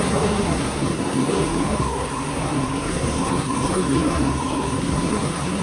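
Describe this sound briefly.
Dyson cordless stick vacuum running steadily: a constant rush of air with a thin steady whine.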